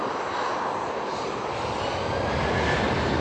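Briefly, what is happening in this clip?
Airbus A330-900neo's Rolls-Royce Trent 7000 turbofans at takeoff power.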